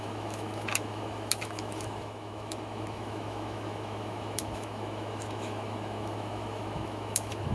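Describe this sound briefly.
Scattered small clicks and taps from hands handling small craft pieces while decorating a picture frame, over a steady low hum and background hiss.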